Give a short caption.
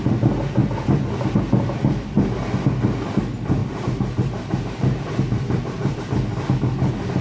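Parade drums beating a dense, continuous rhythm that the marchers dance to.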